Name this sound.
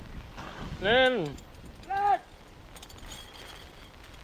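wind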